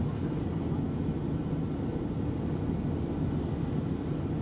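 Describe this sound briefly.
Steady jet airliner cabin noise during the climb after takeoff: a continuous drone of engines and rushing air, heaviest in the low range.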